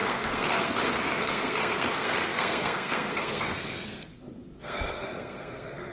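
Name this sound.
applause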